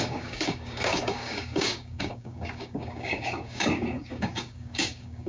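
Toy plastic lightsabers clacking and knocking, with about eight sharp irregular clacks spread over six seconds.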